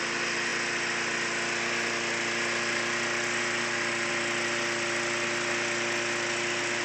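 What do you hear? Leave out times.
Briggs & Stratton single-cylinder lawn mower engine, converted to run on propane (LPG), running steadily at a constant speed.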